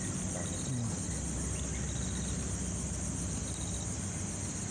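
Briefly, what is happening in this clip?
Outdoor tree-canopy ambience: insects shrilling steadily in a high, finely pulsing band, with a short high note repeating on and off, over a low steady hum.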